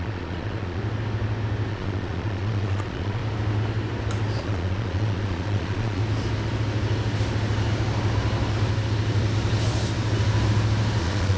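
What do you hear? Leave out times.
Norfolk Southern diesel locomotive approaching, its low engine rumble growing steadily louder as the train draws near.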